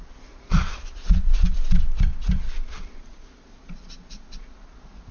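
Watercolour brush dabbing and stroking on watercolour paper: a soft run of taps about three a second, starting about half a second in and fading out after a couple of seconds, then a few faint ticks.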